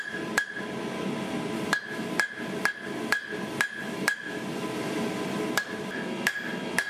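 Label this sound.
anvil hammering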